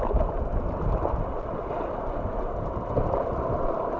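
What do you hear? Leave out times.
Sea water sloshing and swashing around a wading angler's action camera in the surf.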